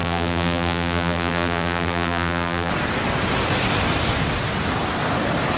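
Ocean surf breaking and washing over the shore: a steady, continuous rush of churning water.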